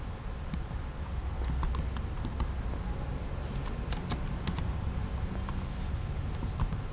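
Computer keyboard being typed on: irregular, separate key clicks as a short word or two is entered, over a low steady hum.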